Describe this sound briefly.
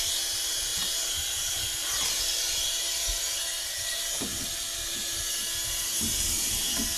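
Canister vacuum cleaner running steadily with a high whine while vacuuming a tatami floor.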